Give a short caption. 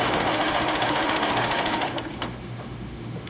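Bernina B 590 sewing machine stitching a seam at speed.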